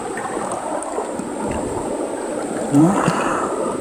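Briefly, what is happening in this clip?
Shallow stream running fast over stones, with a hand splashing and stirring in the water while groping for snails.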